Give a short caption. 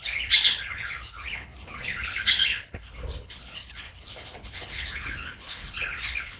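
Zebra finches calling: a near-continuous stream of short, repeated calls and chatter, with a few louder single calls standing out now and then.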